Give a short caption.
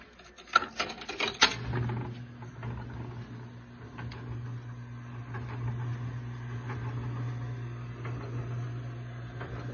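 Coin-operated kiddie ride's electric drive motor starting up after a few clicks and running with a steady low hum, the fire-truck ride working.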